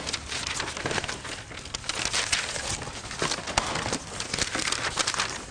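Paper and cardboard record sleeves rustling and crinkling as several people handle them and pull papers out, with many small clicks and scrapes.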